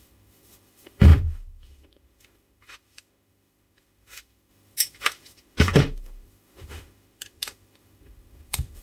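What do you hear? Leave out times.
Tools and metal parts being handled and set down on a workbench during a power-tool strip-down: about eight dull thunks spread through, with light clicks and small metal rattles in between.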